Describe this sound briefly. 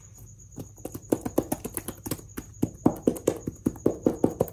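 Clear slime being squeezed and pressed by hand, giving sticky clicks and pops.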